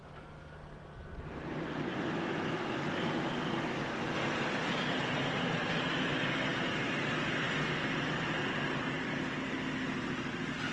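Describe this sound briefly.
A four-wheel drive engine works up a steep dirt hill, with a few knocks along the way.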